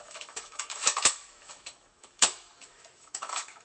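Sharp plastic clicks and knocks from a spring airsoft gun being handled, with two close together about a second in and a loud one near the middle.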